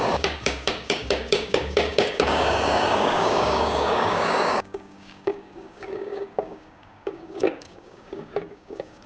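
Handheld gas torch flame hissing steadily as it heats the aluminium gearbox case around the bearing bore, so the bearing can slip in. A quick run of about ten sharp clicks comes in the first couple of seconds. The hiss cuts off suddenly about halfway through, followed by light metal clinks as the bearing and differential are set into the warmed case.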